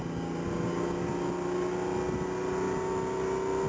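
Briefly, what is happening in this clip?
Toyota Mark X (120 series) V6 exhaust heard at the tailpipes through an M'sRealize silent muffler during a close-proximity exhaust noise measurement.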